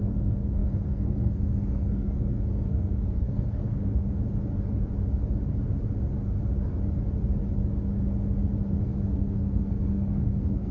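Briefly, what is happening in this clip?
Steady rumble of a container ship's engines and machinery heard on board, with a constant hum running underneath.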